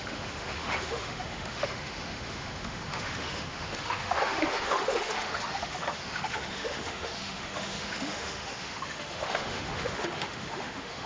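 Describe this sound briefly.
River water rushing steadily in shallow water, with several brief splashes as hands and a cast net are worked in the water.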